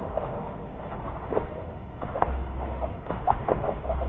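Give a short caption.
Footsteps squelching and sloshing through a muddy, water-filled furrow between rice plants.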